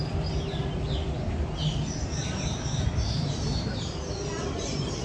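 Many small birds chirping and twittering in an aviary, short high calls overlapping throughout, over a steady low background rumble.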